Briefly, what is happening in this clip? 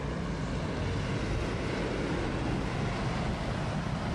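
Volvo FH truck pulling a loaded low-loader trailer driving past close by on a wet road, a diesel engine running with tyre noise on the wet tarmac.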